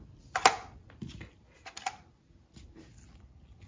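A few light clicks and taps of small derailleur cage parts being handled on a kitchen scale, scattered through the first two seconds, followed by faint room tone.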